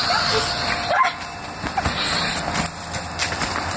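A single short, high yelp rising in pitch about a second in, over faint rustling and a few light clicks.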